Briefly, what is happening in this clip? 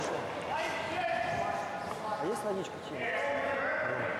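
Curling players' voices calling out on the ice while brooms sweep a stone, with scattered sharp knocks.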